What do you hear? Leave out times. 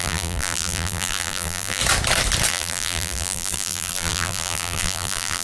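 Crinkling of a Pocky snack's inner foil wrapper being torn open and handled.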